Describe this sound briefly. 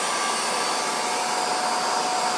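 Electric heat gun running steadily, its fan blowing hot air with an even rush and a faint whine, shrinking heat shrink tubing over a soldered wire joint.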